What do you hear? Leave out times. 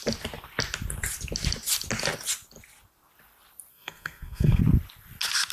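Wind buffeting an outdoor microphone, with faint rustling handling noise as the rangefinder is moved. It starts as irregular light clicks and rustles.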